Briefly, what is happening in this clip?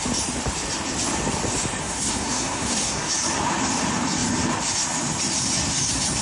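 Passenger train running at speed, heard from an open coach door: a steady rumble of the wheels on the rails, with scattered clacks as the wheels pass over rail joints.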